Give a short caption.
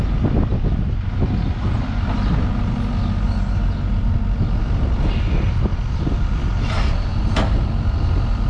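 Volvo EC55D midi excavator running steadily on its diesel engine while it travels on its tracks and swings, with hydraulic and track noise.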